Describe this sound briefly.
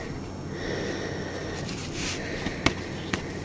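Baseball trading cards being handled.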